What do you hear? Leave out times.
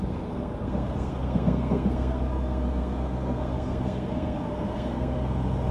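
Yokohama Subway Blue Line 3000A train (Mitsubishi GTO-VVVF) running at a steady speed, with a steady low motor hum over wheel and rail noise.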